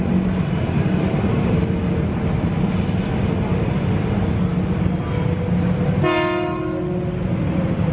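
Ex-Tokyo Metro 7000-series KRL electric commuter train rumbling steadily as it pulls in. About six seconds in it sounds one short horn blast of about a second.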